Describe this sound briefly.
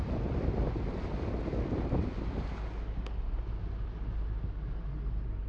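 A car ploughing through deep floodwater: the steady rush and splash of the bow wave and spray against the wheel arch and side of the car, over the low running of the engine, with wind buffeting the microphone.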